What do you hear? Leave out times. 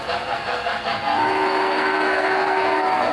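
An O-gauge model steam locomotive's onboard sound system, chuffing in an even rhythm as the train runs.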